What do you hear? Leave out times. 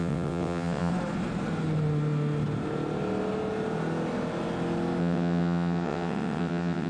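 BMW M3 E30 with a DTM racing engine, heard from inside the cabin at speed. The four-cylinder's note falls as the car slows for corners and climbs again under acceleration.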